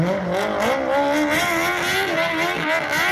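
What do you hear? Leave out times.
Smart car powered by a Yamaha R1 inline-four motorcycle engine, revving high and swinging up and down in pitch as the car drifts and spins, with tyres squealing.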